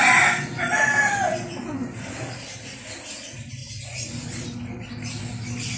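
A rooster crowing once in the first two seconds, the call bending in pitch in two parts. From about four seconds in, a low steady hum follows.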